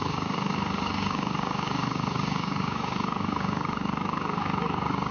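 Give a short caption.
Helicopter running on the ground with its main and tail rotors turning: a loud, steady turbine and rotor noise that holds at an even level.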